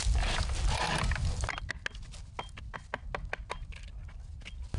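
Rustling and scraping handling noise, then a run of about a dozen light, irregular clicks; the sounds of a chainsaw being worked at while it is pinched in a log's cut.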